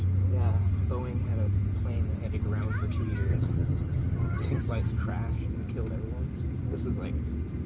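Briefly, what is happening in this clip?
Cabin of a Boeing 737-800 taxiing.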